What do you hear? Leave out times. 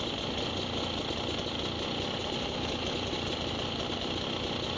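Enduro motorcycle engine idling steadily.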